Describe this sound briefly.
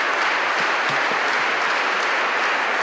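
Large crowd applauding steadily, a dense even clapping.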